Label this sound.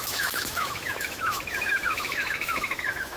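bird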